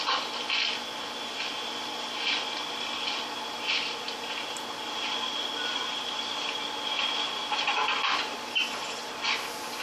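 Rustling and snapping in woodland undergrowth over a steady high hum, heard from a film soundtrack through a TV speaker, with a sharper crack about eight and a half seconds in.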